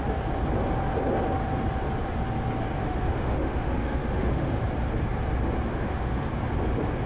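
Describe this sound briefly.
Hankyu 8300 series electric train, a later Toyo GTO-VVVF car, running between stations, heard from inside the car: a steady rumble of wheels on rail, with a faint steady whine that comes and goes and the car's air conditioning running.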